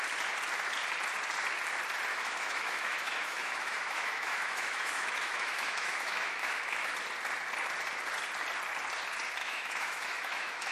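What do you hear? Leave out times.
Audience applauding.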